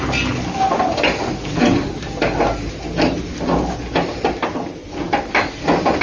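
Irregular metallic clanks, knocks and rattles as a primed metal truck grille is worked into place on the front of a Scania 141 cab, rattling against its mounts.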